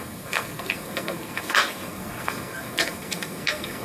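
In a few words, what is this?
cat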